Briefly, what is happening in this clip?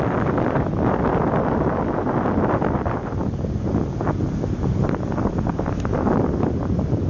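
Wind buffeting the microphone over the rush of choppy Lake Michigan surf breaking on a sandy beach.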